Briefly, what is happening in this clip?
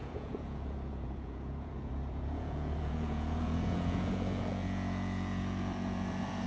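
CFMOTO CFORCE 600 ATV's single-cylinder, liquid-cooled engine running steadily under way.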